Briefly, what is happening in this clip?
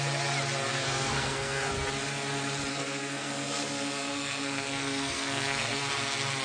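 Agricultural crop-spraying multirotor drone with a 10-litre tank flying low and coming down to land. Its spinning propellers give a steady, pitched hum with many overtones.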